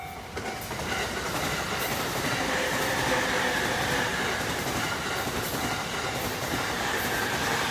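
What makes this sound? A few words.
level crossing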